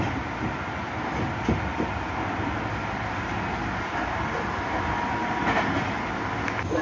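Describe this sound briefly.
Tobu 50090-series electric train running at speed, heard from inside the car: a steady rumble with wheels clicking over rail joints.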